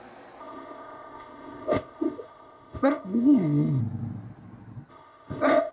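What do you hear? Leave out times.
An English Cocker Spaniel barking.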